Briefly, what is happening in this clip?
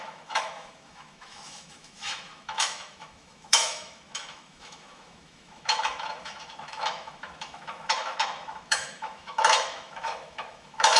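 Hand ratchet wrench clicking as a bolt is tightened.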